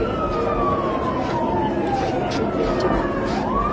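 Emergency-vehicle siren wailing: one slow downward glide over the first two and a half seconds, then a quick rise again near the end, over steady street noise.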